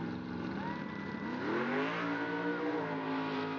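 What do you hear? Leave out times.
An old Chevrolet truck's engine accelerating hard away from a drag-strip start line.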